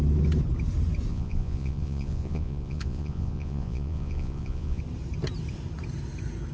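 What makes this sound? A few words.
car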